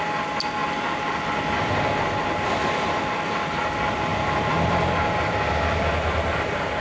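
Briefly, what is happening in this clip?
Wilton 2035 variable-speed geared-head floor drill press running with its spindle turning: a steady gear whine of several held tones over motor noise.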